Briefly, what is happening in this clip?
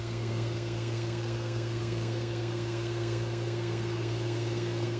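Fiat 1180 DT tractor's six-cylinder diesel engine running steadily and hard under load as it pulls a four-furrow plough through hard ground.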